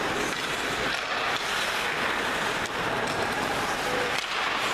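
Steady din of an ice hockey game in play, with skates on the ice and a few sharp clacks of sticks on the puck, one of them near the end.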